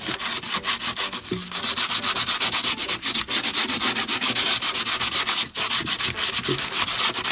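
Abrasive rubbing by hand on the Subaru 360's engine-bay panels in quick, scratchy strokes, scuffing the old finish as surface prep before painting. It stops abruptly near the end.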